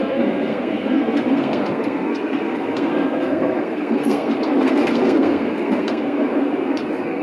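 Berlin U-Bahn small-profile train on line U2 running between stations: steady wheel-and-rail noise with scattered clicks from the track. It grows louder for a stretch a little past the middle.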